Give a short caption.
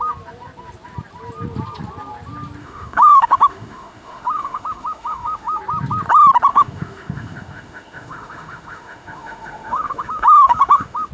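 Zebra dove (perkutut) cooing.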